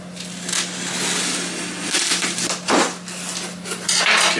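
A cardboard shipping box being handled and its packing tape worked at: several short scraping, crinkling bursts, the loudest about two to three seconds in and again near the end, over a steady low hum.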